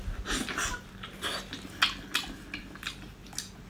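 Close-up mouth sounds of a person biting into and eating a chunk of raw salmon in chili oil: a rapid, irregular string of short clicks and smacks.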